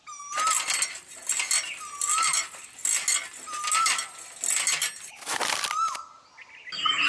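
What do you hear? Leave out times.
Cattle mooing.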